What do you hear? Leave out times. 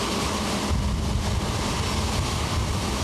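Airbus A350 XWB's two Rolls-Royce Trent XWB turbofan engines running at taxi power as the airliner rolls past: steady jet noise with a low rumble.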